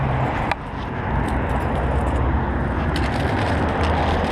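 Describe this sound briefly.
Steady street traffic noise from cars passing on the road.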